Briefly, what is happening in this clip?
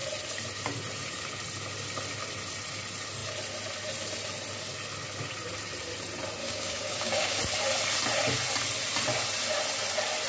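Sliced onions and ginger-garlic paste sizzling in hot oil in an aluminium pressure cooker, stirred with a slotted metal spatula that scrapes against the pot.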